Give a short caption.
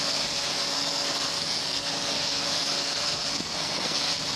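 Boat engines running at speed under a steady rush of water and spray, with wind on the microphone.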